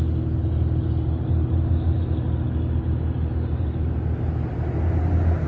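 Heavy diesel engine running steadily, a low droning hum with even engine noise over it.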